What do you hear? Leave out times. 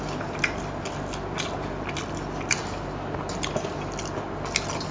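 Close-up eating of watery fermented rice (panta bhat) by hand: steady chewing with many small, sharp crunches and clicks scattered throughout.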